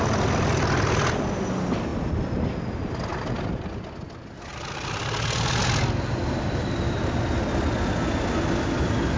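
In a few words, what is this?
diesel locomotive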